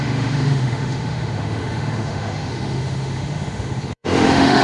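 Motor vehicle engines running in street traffic: a steady engine hum, which breaks off briefly a little over three and a half seconds in and comes back as louder traffic noise.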